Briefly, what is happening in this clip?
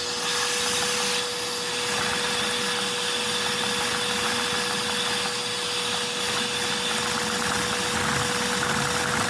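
Vacuum cleaner drawing air through a LEGO inline-four vacuum engine (Shared Crank Valve design) as it runs, the pistons and valves working in a 1-3-2-4 firing order.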